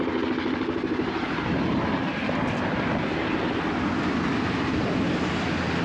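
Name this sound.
engine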